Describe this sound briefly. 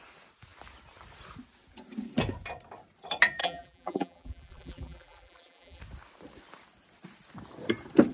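Boat-trailer tie-down straps being unfastened and unhooked: scattered clicks, metal clinks and knocks with handling rustle.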